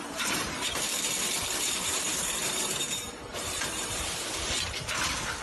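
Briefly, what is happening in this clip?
Automatic crimped wire mesh weaving machine running.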